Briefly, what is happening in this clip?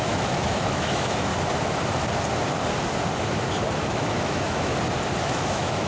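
Breaking ocean surf: a steady wash of crashing waves and whitewater.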